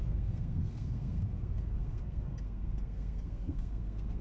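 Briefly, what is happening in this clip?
Car driving in traffic, heard from inside the cabin: a steady low engine and road rumble with tyres on a wet road.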